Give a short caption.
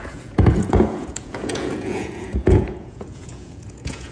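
Stainless-steel Bentgo lunchbox being taken out of an insulated lunch bag and set down on a granite countertop.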